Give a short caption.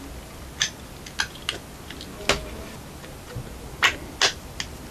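Parts of a Toyota Prius parking-pawl actuator clicking and knocking as they are handled and fitted together by hand.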